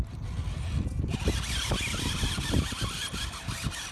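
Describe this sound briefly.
Cen F450 RC crawler truck driving on its electric motor and TRX-4 two-speed transmission, with a faint high whine from the drivetrain and a few short knocks.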